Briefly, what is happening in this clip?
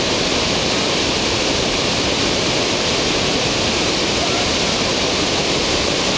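The Rhine Falls' whitewater rushing over the rocks in a loud, steady, unbroken wash of water noise.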